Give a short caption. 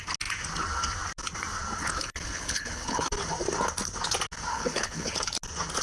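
A person chewing food close to the microphone, with crunching and many small wet mouth clicks.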